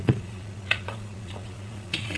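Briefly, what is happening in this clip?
Ink pad dabbed repeatedly onto a clear rubber stamp mounted on an acrylic block.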